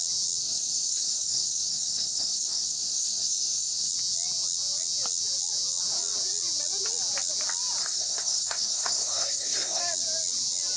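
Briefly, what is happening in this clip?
Steady, high-pitched insect chorus with a fast, even pulsing texture.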